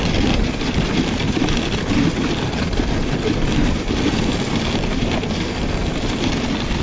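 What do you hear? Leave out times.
Dog sled gliding along an icy, packed-snow trail behind a running dog team: the steady scraping hiss of the runners over the snow.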